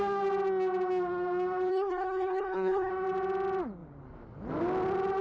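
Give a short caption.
ImmersionRC Vortex 250 Pro quadcopter's brushless motors and propellers whining steadily, recorded on its onboard camera.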